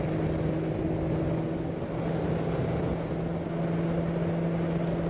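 Bass boat's outboard motor running at speed, a loud, steady drone that holds one pitch, over the rush of the hull through the water.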